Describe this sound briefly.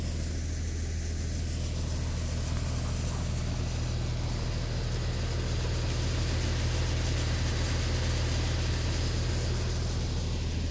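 Engine-driven sewage pumping equipment running steadily at a constant speed, a low, even hum that never changes, while sewage is pumped out of an overflowing sewer.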